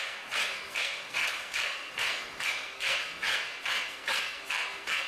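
Hand-twisted pepper mill grinding peppercorns in a steady rhythm, a gritty crunch about two and a half times a second.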